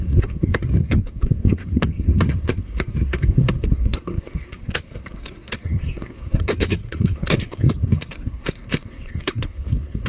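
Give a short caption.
A steel digging bar being jabbed repeatedly into stony ground at the foot of a gate post, giving a string of dull thuds and metallic clinks as it strikes stones.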